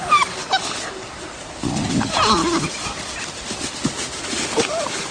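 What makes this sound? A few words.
puppies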